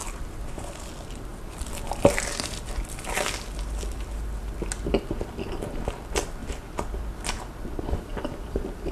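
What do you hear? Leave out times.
Close-miked crunching bites into a corn dog crusted with fried potato cubes.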